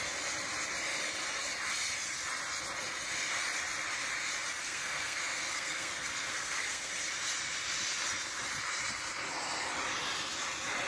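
Oxy-fuel cutting torch running with a steady hissing roar as it cuts through the worn bearing on a differential gear shaft, to free the bearing for replacement.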